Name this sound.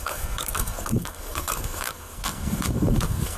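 horse hooves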